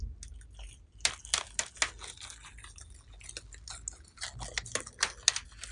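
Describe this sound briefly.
Scissors snipping through a clay-filled plastic piping bag.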